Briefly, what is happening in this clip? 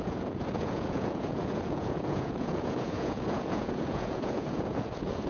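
Strong wind buffeting the microphone on a soaring slope: a loud, steady low rumble that gusts slightly, with no engine or other distinct sound.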